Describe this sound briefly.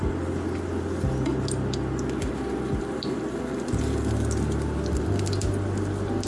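Oil sizzling and crackling under a folded tortilla wrap shallow-frying in a non-stick pan, with scattered sharp pops and light clicks as metal tongs turn the wrap.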